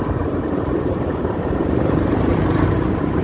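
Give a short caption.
Small scooter engine running while riding along a road, with wind and road noise and other traffic around.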